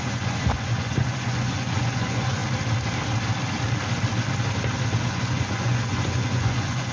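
Green beans and minced pork sizzling steadily in a wok over a constant low hum, with two light taps between a half and one and a half seconds in.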